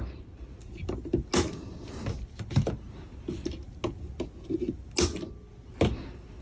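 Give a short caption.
Wire cutters snipping through the leads of old electrolytic filter capacitors on an amplifier's turret board, a sharp click with each cut, about a dozen cuts spaced irregularly, some of them in quick pairs.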